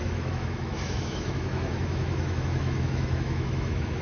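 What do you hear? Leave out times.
City street traffic, with a large vehicle's engine running at a steady low hum.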